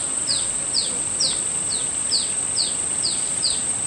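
A bird repeating a short, high, falling call about twice a second, evenly spaced, over a steady high-pitched whine.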